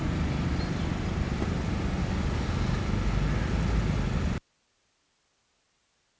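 Steady outdoor background noise, a low rumble with hiss, that cuts off abruptly about four seconds in, leaving near silence.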